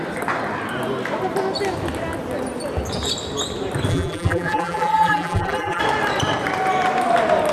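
Table tennis balls clicking off bats and tables, many short sharp knocks coming from several tables in play, over a steady background of indistinct voices in the hall.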